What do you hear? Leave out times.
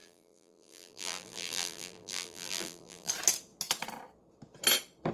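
Kitchen clatter.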